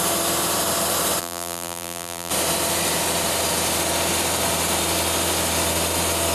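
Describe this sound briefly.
Cooks AC36 hydraulic portable sawmill running steadily, its engine and band blade making a continuous drone with a strong low hum.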